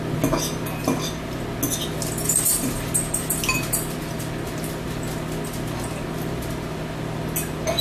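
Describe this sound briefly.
Metal forks clinking and scraping against bowls of noodles while eating.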